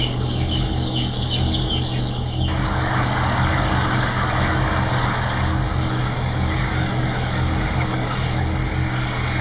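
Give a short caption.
Dense flock noise of crowded broiler chickens, a constant mass of small calls and cheeps, over a steady low pulsing drone.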